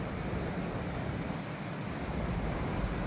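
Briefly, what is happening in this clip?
Steady background noise of a factory workshop: an even hiss with a low rumble beneath it.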